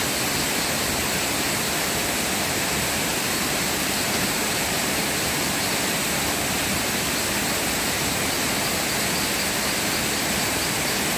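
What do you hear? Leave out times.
Steady rushing outdoor noise.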